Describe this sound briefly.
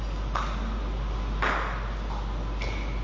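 Table tennis rallies: a ball clicking sharply off bats and table in quick strings of hits, with pauses between points.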